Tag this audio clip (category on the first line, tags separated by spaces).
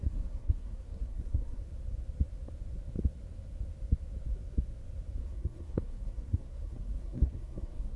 Sound effects > Human sounds and actions
anatomy beat blood body heart heart-beat heartbeat horror medical pulse pumping stethoscope thump